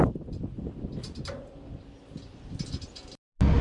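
Irregular metal clanks and knocks of hand-tool work on a field cultivator's wheel mount, loudest at the start. Near the end, after a brief gap, a tractor engine hums steadily, heard from inside the cab.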